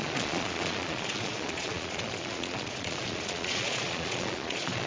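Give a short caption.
Several skipping ropes slapping a sports hall floor as children jump, with their feet landing, overlapping into a dense, steady tapping.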